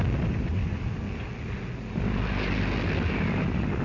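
Propeller aircraft engines droning over a dense low rumble, on a worn 1940s film soundtrack; the drone swells louder about two seconds in.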